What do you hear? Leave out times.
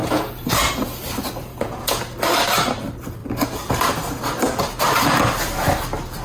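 Unpacking noises: packaging rustling with scattered clicks and knocks as parts of an espresso machine are lifted out of the box.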